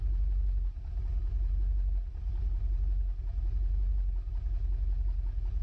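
BMW F10 M5's 4.4-litre twin-turbo V8 idling at the tailpipes, rough and uneven, with small dips in level about every second as the idle hunts. The owner says it sounds like it isn't firing properly, or like there is a leak somewhere.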